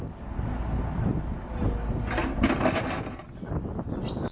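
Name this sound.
excavator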